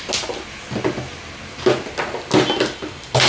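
Hand tools being picked up and set down on a tabletop: a series of about six knocks and clatters, the loudest two near the end.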